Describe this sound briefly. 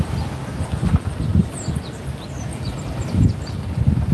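Wind and traffic noise beside a road.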